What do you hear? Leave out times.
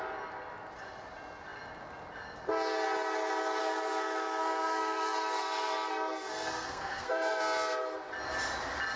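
Norfolk Southern locomotive's air horn sounding a chord.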